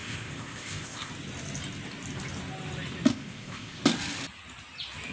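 Water dripping and trickling from a pipe into a koi pond, a steady watery patter, with two sharper drip or splash taps about three and three and a half seconds in.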